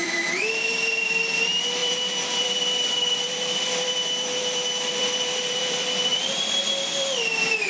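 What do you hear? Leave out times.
A 3,000-watt electric ducted-fan power system in a FlyFly MiG-29 foam model jet, running at high throttle on its first motor run.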